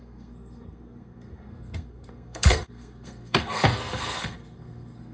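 Oven being loaded: a sharp metal knock about two and a half seconds in, then about a second of rattling scrape from the oven rack and door, over a low steady hum.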